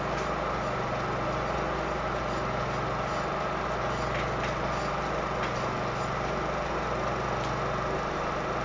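A steady low mechanical hum with a slight regular pulse about once a second and a few faint clicks.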